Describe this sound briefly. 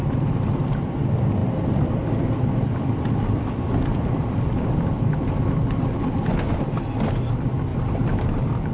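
A car driving on a snow-covered road, heard from inside the cabin: steady engine and tyre noise.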